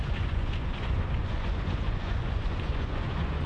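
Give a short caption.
Wind buffeting the microphone and a mountain bike rumbling as it rolls fast downhill on a dirt trail.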